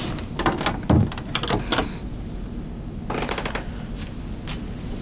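Soft fabric rustling and small handling clicks as a shirt is handled, with one dull knock about a second in and a few fainter rustles later.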